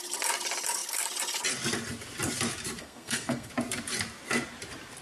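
A brush scrubbing the 1915 Universal toaster's sheet-metal bottom plate in quick, scratchy strokes, followed by light clinks and knocks of the metal parts as they are handled and fitted together.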